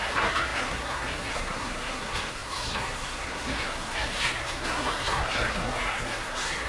Occidental Ave. S, Seattle, WA, USA - Street Headaches (Underground Tour 2)
Just east of former butcher shop. Following a historical overview of street-level reconfiguration, tourist relates recent news story about cement poured into sewer pipe. A nearby compressor pumps out water. "Bill Speidel's Underground Tour" with tour guide Patti A. Stereo mic (Audio-Technica, AT-822), recorded via Sony MD (MZ-NF810).
12 November 2014, 11:22